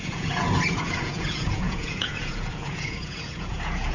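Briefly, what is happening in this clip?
Detachable chairlift running.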